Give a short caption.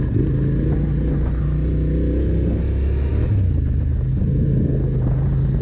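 Yamaha Ténéré 700's 689 cc parallel-twin engine, fitted with a Yoshimura RS-12 slip-on exhaust, running under way as the bike is ridden over a loose rocky trail, its engine note rising and falling with the throttle.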